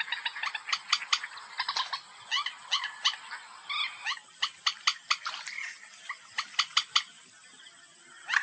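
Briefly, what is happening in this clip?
Common moorhen calls played as a bird-hunting lure: repeated runs of rapid clicking notes mixed with louder harsh, falling calls, several birds' worth, going on throughout.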